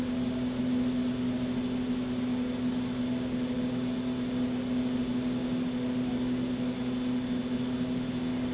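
A steady low hum: one strong low tone with fainter overtones above it and a light hiss, holding level without change.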